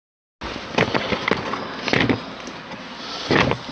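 Dead silence for about half a second, then a handful of sharp knocks and clicks over a low steady background, the handling noise of a recording being started and the camera set in place.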